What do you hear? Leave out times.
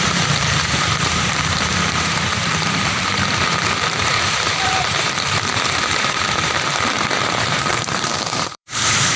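Heavy rain falling on a flooded street, a steady hiss.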